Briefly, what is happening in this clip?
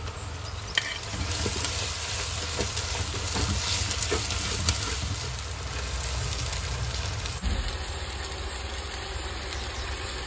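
Sliced onions and spices sizzling in hot oil in a clay pot, stirred continuously with a wooden spatula that scrapes and taps against the pot's sides.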